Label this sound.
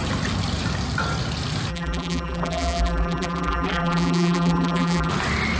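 kitchen knife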